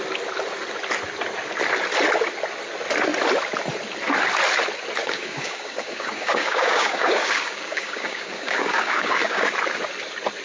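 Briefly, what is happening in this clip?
A small forest stream trickling steadily.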